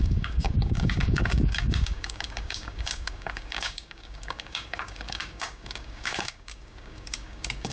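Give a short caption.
Stiff clear plastic blister packaging being handled and opened, crackling with many irregular sharp clicks and snaps.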